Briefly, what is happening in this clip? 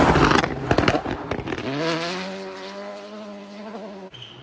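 Rally cars on a snow stage, one after another, their engines revving up and down through gear changes.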